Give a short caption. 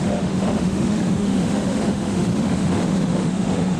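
The electric motor and propeller of an Art-Tech Diamond 2500 RC powered glider running at a steady drone, picked up by a camera riding on the plane, with airflow rushing over the microphone.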